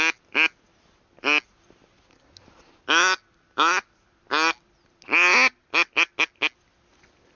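Double Nasty 2 mallard duck call blown in hen quacks: three single quacks, then four longer quacks, the last drawn out, ending in four quick short quacks.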